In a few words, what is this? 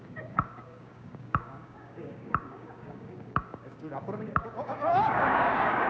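clock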